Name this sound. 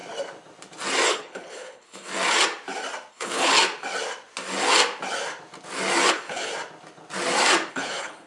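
hand plane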